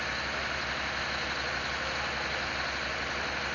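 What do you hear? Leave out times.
A heavy vehicle engine idling steadily with an even low pulse.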